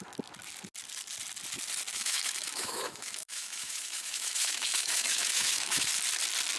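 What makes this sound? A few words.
plastic bag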